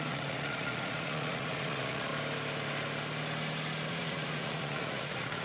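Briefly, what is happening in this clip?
Railroad speeder's engine running with a steady hum that grows louder as it comes closer.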